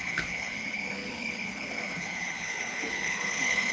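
Electric motor and plastic gearbox of a child's battery-powered ride-on toy motorcycle whining steadily as it drives, the pitch drifting slightly with speed, with tyres rumbling on concrete and a single click about half a second in.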